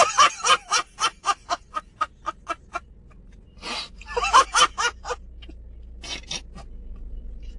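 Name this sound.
laughter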